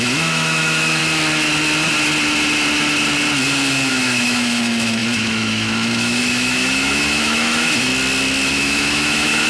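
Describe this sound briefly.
Pit bike's small single-cylinder engine at full riding speed, its pitch climbing and falling again and again as the rider accelerates, shifts and slows for corners, with several sudden breaks in pitch. A steady high whine runs underneath throughout.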